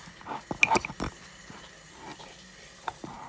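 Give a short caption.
Handling noise from a phone being picked up, moved and set against surfaces: scattered irregular clicks, taps and knocks.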